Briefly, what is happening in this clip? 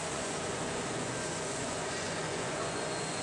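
Rotary milking parlour running: a steady, dense mechanical rumble and hiss from the turning platform and milking machinery, with a faint low hum underneath.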